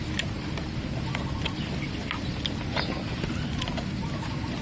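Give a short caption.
Eating sounds: a metal spoon clicking and scraping on a plate as food is scooped, with soft chewing and mouth smacking in between.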